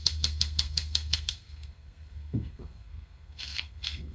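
Flour and spices being sifted through a fine-mesh sieve into a glass bowl: a rapid rhythmic rasping, about six strokes a second. It stops briefly after a second and a half and starts again near the end.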